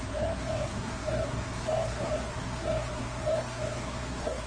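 A bird calling faintly and repeatedly: short, slightly arched cooing notes, often in pairs, about two a second.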